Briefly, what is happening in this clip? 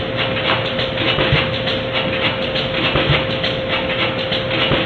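Pouch-converting packaging machinery running, with a dense, fast, irregular clicking clatter over a steady tone.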